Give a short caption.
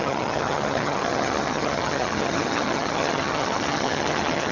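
The Kern River flowing over rocks in a shallow riffle at the bank: a steady rushing of water.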